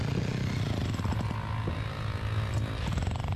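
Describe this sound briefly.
Corded Makita electric demolition hammer running continuously, its chisel bit hammering into and breaking up concrete curb and rubble.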